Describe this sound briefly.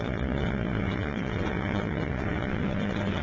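A motor or engine running steadily: a constant drone with an even hum under a wash of noise, unchanging throughout.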